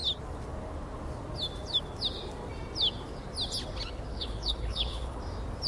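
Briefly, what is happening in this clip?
Birds chirping.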